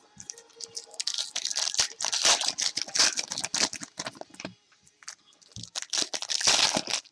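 Baseball card pack wrappers being torn open and crinkled by hand: a dense run of crackling rustles that thins out midway, then picks up again.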